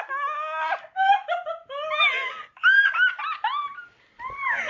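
Girls laughing hard in high-pitched giggles that rise and fall, with a short lull about four seconds in.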